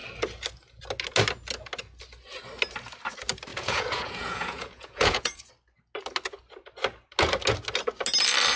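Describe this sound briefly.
Metal pry tool working around the edge of an all-in-one PC's LCD panel to free it from its frame: many sharp clicks and snaps, with stretches of scraping and rubbing in between.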